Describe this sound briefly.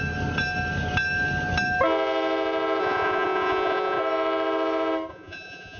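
Diesel locomotive approaching at low speed, its engine rumbling under a bell that rings steadily throughout.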